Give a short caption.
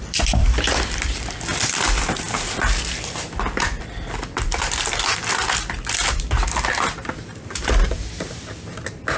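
Trading-card boxes and foil packs being torn open by hand.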